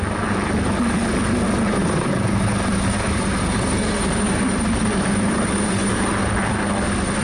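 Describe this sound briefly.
Helicopter hovering low over the sea: loud, steady rotor and engine noise with a thin high whine above it, unchanging throughout.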